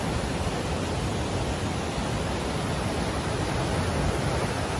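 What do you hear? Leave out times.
River whitewater rushing and churning down granite chutes and small cascades, a loud steady rush.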